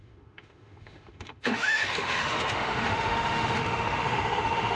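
A Predator 420 single-cylinder engine in a golf cart, exhausting through a small car muffler, is started on its electric starter. After a few faint clicks, it catches abruptly about one and a half seconds in and then runs steadily.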